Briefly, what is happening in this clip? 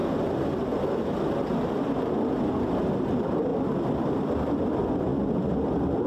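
F-15E Strike Eagle twin-engine jet noise: a steady distant rumble.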